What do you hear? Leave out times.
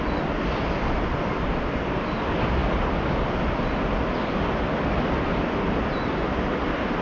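Steady wash of distant ocean surf, with faint short bird chirps here and there above it.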